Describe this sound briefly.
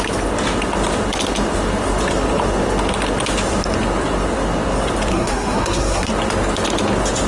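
Computer keyboard being typed on: irregular keystrokes in short runs with pauses between, over a steady low hum.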